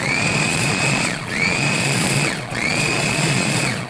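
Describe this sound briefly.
Electric mini chopper (hachoir) chopping parsley in short pulses, switched by pressing its top.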